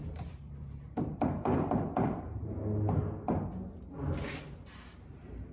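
A mallet tapping a wooden hinge-routing jig into position on door jambs: several sharp knocks, most of them between about one and three and a half seconds in.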